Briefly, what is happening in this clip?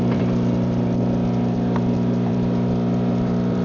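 Steady low hum under a light, continuous patter of bubbling water from an aquarium's air-driven box filter.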